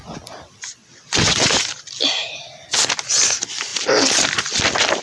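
Torn paper pages from a math book being handled and gathered up, heard as several short bursts of rustling and thumping with quiet gaps between, the loudest about one and a half seconds in.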